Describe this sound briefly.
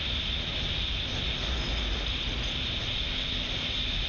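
Jet ski running at speed on open water: a steady engine drone under wind rushing over the microphone and water hiss from the hull.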